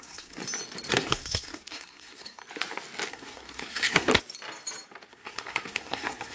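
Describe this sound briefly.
Bubble wrap around a small cardboard box crinkling and crackling as hands pull and tear it open, in uneven spells of rustling with sharp crackles.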